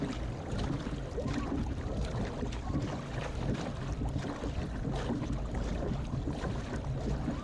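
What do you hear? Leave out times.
Sprint kayak being paddled steadily. The paddle blades splash in and out of the water at each stroke over the rush of water along the hull, with wind buffeting the microphone.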